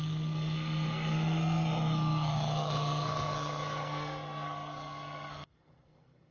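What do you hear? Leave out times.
Moki 250 radial engine of a giant-scale RC AT-6 Texan at full power on its takeoff run and climb-out.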